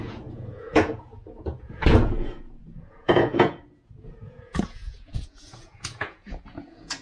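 Household handling noise: a string of sharp knocks, clicks and clatters as things are moved about and a door is opened and shut, about eight separate knocks, the loudest about two and three and a half seconds in.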